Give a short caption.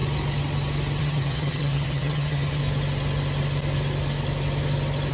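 An engine running steadily at close range, with a constant low hum.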